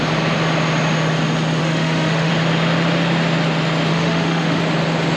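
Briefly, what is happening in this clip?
John Deere tractor's diesel engine running hard at a steady pitch as it pulls on a tow strap to free a tractor stuck in mud, heard close up from its hood.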